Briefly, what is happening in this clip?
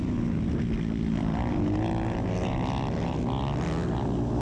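Honda CRF230's air-cooled single-cylinder four-stroke engine at race pace, revving up and down through throttle changes and gear shifts, with wind noise.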